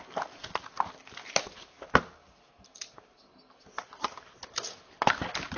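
Plastic wrapping on a sealed trading-card box being torn open and crinkled: irregular sharp crackles, a lull about halfway through, then denser crinkling near the end.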